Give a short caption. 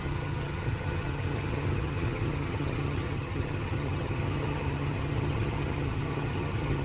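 Powered paraglider's paramotor engine and propeller running steadily in flight.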